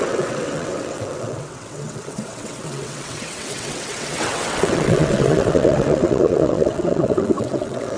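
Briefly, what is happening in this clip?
Scuba diver breathing through a regulator underwater.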